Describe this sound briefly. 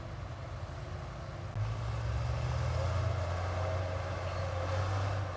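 Heavy diesel engine working, its sound swelling under load several times and easing back in between.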